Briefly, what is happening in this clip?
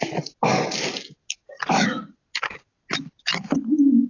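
Scattered short throat and mouth noises, heard through a video call.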